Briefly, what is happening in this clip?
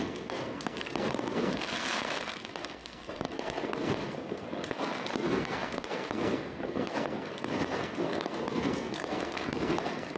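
Strings of firecrackers going off in a dense, continuous crackle of rapid bangs.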